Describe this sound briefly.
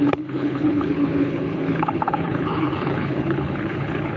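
Motorcycle engine running while riding along a road.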